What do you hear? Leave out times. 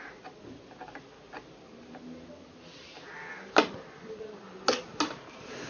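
A few sharp clicks and taps of hand tools and a circuit board being handled.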